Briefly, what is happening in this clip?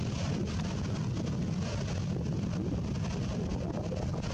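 Strong wind rumbling on the microphone, steady and unbroken, over the hiss of surf washing in on the beach.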